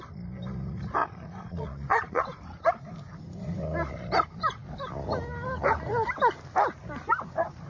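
Two wolfdog puppies growling and snarling at each other, a low steady rumble broken by many sharp yips and whines, as they squabble for possession of a rope toy.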